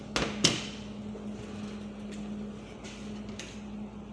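Two sharp metallic clanks in the first second as a stainless-steel lunch container is set onto the wire rack of a food steamer cabinet, over a steady low hum.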